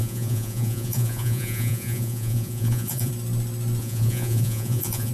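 Computer clicks from selecting on-screen buttons: one sharp click, then two quick double clicks about two seconds apart, over a low steady hum.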